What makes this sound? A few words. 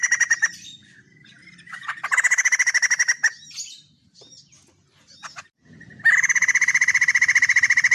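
laughingthrush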